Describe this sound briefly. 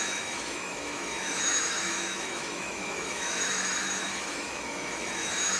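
Stick vacuum cleaner running on carpet: a steady high motor whine over rushing airflow.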